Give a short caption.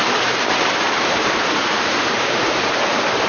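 Waterfall rushing: a steady, even noise of falling water that slowly grows fainter.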